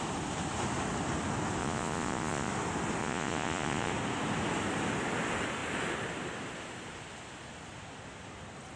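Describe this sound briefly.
Ocean surf breaking and washing up a sandy beach.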